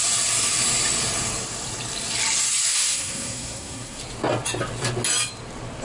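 Tamarind water mixed with masala poured into a hot pan of prawns and vegetables, sizzling, then fading, with a brief second swell. Near the end, a few sharp metal clinks of a vessel or spoon against the pan.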